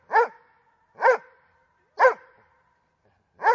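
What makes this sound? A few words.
dog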